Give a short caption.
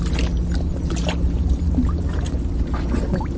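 Lake water bubbling and gurgling at the shoreline, with many small irregular plops and splashes over a steady low hum.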